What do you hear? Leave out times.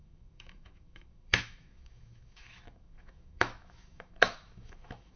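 Plastic Blu-ray case being snapped shut and handled on a tabletop: a few sharp clicks.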